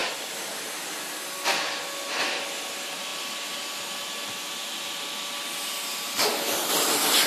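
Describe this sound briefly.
Numatic Henry HVR200 vacuum cleaner running, with its floor tool pushed over carpet.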